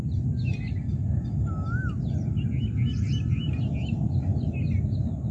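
Birds chirping and calling over a steady low rumble of outdoor background noise: a short up-and-down whistled note about two seconds in, and a quick run of repeated chirps around the middle.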